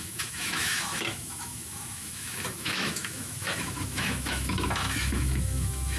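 Hands working at the fittings and wiring connectors above a pickup truck's fuel tank: scattered sharp clicks and knocks of plastic and metal. A low steady hum comes in about three and a half seconds in.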